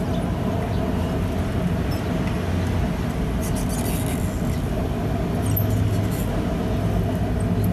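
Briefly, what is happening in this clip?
Steady low hum.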